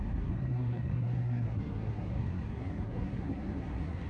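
Steady outdoor town background noise with a low engine hum from a distant vehicle, which fades out a little under two seconds in.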